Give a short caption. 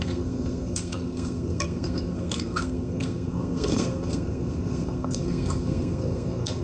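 Metal spoon clinking and scraping against a ceramic bowl of cereal and milk, with scattered light clicks and chewing, over a steady low hum.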